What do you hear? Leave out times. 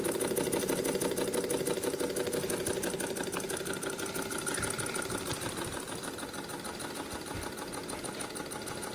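Homemade Stirling hot-air engine running steadily, heated by an alcohol burner: a fast, even mechanical ticking from its crank, pistons and linkage. A few sharp clicks stand out along the way.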